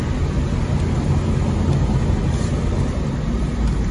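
Cabin noise of a moving 2002 Honda Civic coupe: its D17A1 1.7-litre four-cylinder engine running with steady road and tyre rumble, heard from inside the car.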